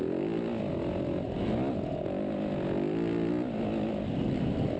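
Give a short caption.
Dirt bike engine running hard along a trail, revs rising and falling as the rider works the throttle.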